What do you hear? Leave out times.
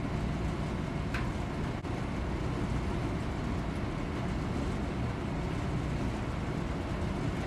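A steady low rumble throughout.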